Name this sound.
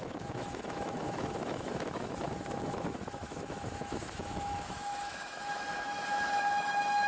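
warning siren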